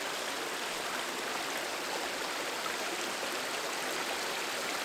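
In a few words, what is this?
stream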